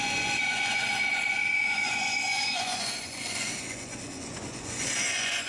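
Bandsaw blade cutting a curve through a wooden board: a loud, steady high whine with several held tones. It eases off about midway and rises again near the end as the board is pushed back into the blade.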